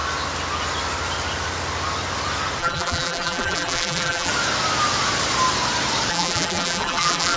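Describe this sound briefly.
An emergency-vehicle siren wailing.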